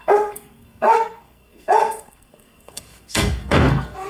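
A dog barks three short times, about one bark every 0.8 s. Two heavy thumps follow near the end.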